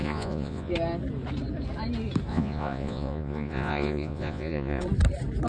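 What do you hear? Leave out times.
Voices of people at a ballfield talking and calling out, with no clear words.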